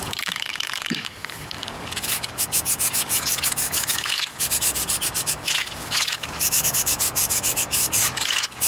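Aerosol can of black spray paint: a quick rattle of the mixing ball as the can is shaken, then several spray bursts of hiss, each a second or two long with short breaks between.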